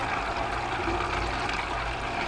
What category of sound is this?
Sound effects > Natural elements and explosions